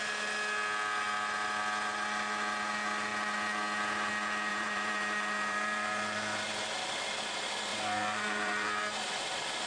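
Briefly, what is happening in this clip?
A DIY CNC router's 4.5 kW spindle milling aluminium: a steady high-pitched whine made of several held tones over a constant hiss.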